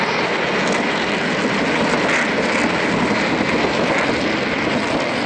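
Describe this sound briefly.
Blue Angels F/A-18 Hornet jets flying past, a loud, steady jet engine noise.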